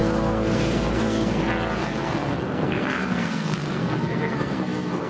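Racing motorcycle engines at high revs passing along a track, their pitch sliding up and down, gradually fading.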